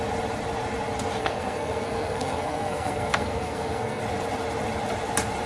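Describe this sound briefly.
Plastic slotted spatula stirring a wet ground-pork and tomato-sauce mixture in a nonstick skillet, giving a few light clicks against the pan, over a steady hum.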